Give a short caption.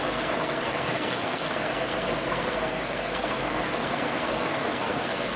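Rain falling through a broken roof and dripping into standing water on a flooded floor: a steady hiss of falling water with many scattered drip ticks, over a faint steady tone.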